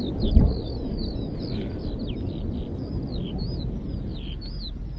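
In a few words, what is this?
bird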